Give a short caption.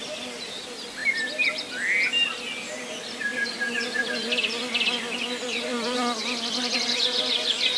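Flying insects buzzing.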